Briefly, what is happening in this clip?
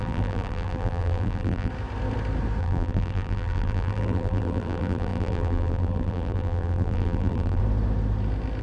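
Boat engine running steadily under way, a constant drone with deep rumble, with wind buffeting the microphone.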